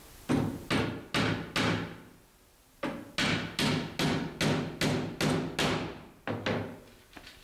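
Hammer driving nails into the wooden planks of a breeding box. Four sharp blows, a pause of about a second, then a steady run of about eight blows at roughly two or three a second, each ringing briefly, and a few lighter taps near the end.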